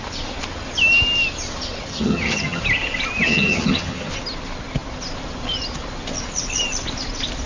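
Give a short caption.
Wild birds chirping in short, curving calls throughout.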